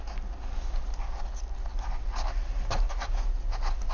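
Wet fingers rubbing and smoothing the surface of an air-dry terra cotta clay pot: soft, irregular scraping with a few small clicks about three seconds in.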